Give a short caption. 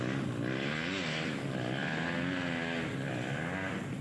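Dirt bike engines revving hard and unevenly on a muddy climb, their pitch rising and falling again and again, with more than one bike running at once.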